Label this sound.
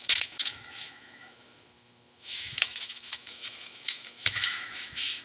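marker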